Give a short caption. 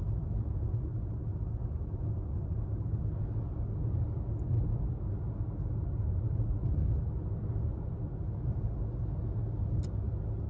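Car cabin noise while driving on a rain-soaked motorway: a steady low rumble of tyres on the wet road, engine and wind.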